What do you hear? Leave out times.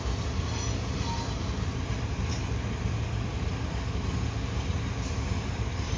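Loaded coal hopper cars of a freight train rolling past in a rail yard.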